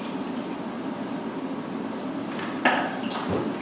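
Fixer remover draining out of an upturned film developing tank into a graduated cylinder in a steady stream. The pour stops a little under three seconds in, followed by a sharp click and a couple of light knocks as the tank is handled.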